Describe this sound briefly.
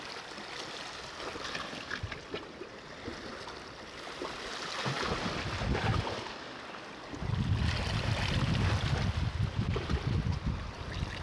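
Sea water washing and lapping against the rocks of a rocky shoreline.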